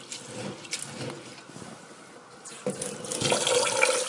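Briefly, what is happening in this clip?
Hands scrubbing wet Japanese rice in a glass bowl, a run of quick, light swishing strokes as the grains are polished clean.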